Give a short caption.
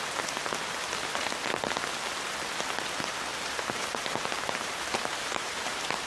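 Pouring rain falling steadily, with many separate drops tapping sharply and irregularly close to the microphone.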